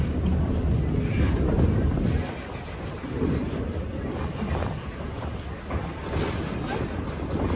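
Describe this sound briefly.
Passenger train rolling along the track: a steady rumble of wheels on rail that swells and eases, with voices in the background.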